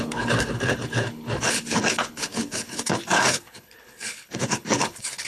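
Hand scraper with a wooden handle and metal shaft scraping and gouging at rotten, damp wood and foam core inside a boat's hull, in many quick strokes, with a short quieter pause about three and a half seconds in.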